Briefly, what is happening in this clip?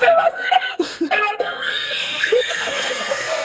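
A man laughing hard in high-pitched, broken fits.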